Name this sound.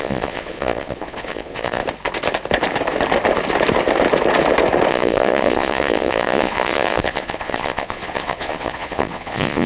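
horse hooves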